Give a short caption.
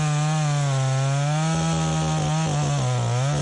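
Two-stroke chainsaw at full throttle cutting through a felled acacia limb. Its pitch wavers and sags as the chain bites into the wood.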